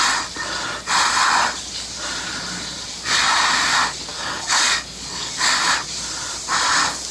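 Breath blown through a plastic drinking straw onto wet acrylic paint, pushing the pour outward: about six separate airy puffs, some long and some short, at uneven intervals.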